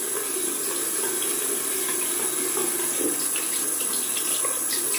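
Water running steadily from a bathroom tap into the sink while shaving lather is rinsed off the hands.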